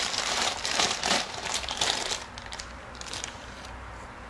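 Clear plastic packaging bags crinkling as they are handled. The crinkling is strongest for about the first two and a half seconds, then dies down to faint rustles.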